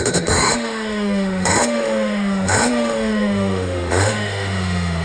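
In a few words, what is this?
motorcycle engine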